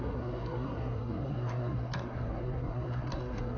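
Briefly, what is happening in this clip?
Laptop keyboard keystrokes, a handful of scattered single clicks, over a steady low hum.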